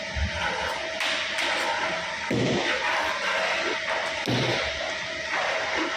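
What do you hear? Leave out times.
Heavy thuds of work in a bakery.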